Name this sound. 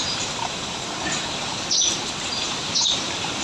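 bird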